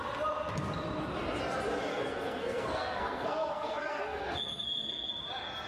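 Indoor futsal play in a reverberant sports hall: the ball thumping off feet and the court, sneakers squeaking on the floor, and children's voices calling. Near the end a long, steady, high whistle sounds.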